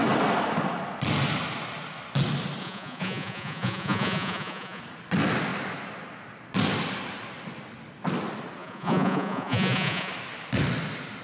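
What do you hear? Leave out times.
Basketball bouncing on a hardwood gym floor, dribbled and rebounding between jump shots. The thuds come irregularly, with a couple of short pauses, and each rings out in a long echo in the empty gym.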